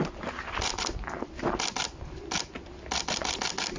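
Camera shutter firing several times, a handful of short sharp clicks at uneven intervals.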